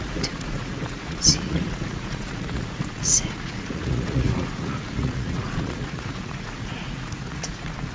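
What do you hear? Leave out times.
Steady rain with scattered drops ticking sharply on a surface.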